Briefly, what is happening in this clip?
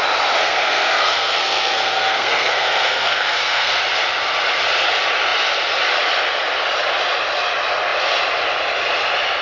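Boeing 757 freighter's twin jet engines during landing: a steady jet noise with a faint whine on top.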